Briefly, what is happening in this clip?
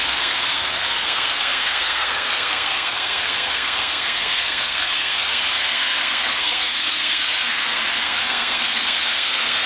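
Safety valves of the LNER Peppercorn A2 Pacific steam locomotive 60532 Blue Peter blowing off as it approaches: a loud, steady hiss of escaping steam with no exhaust beat heard. The valves have lifted because the boiler is at full pressure.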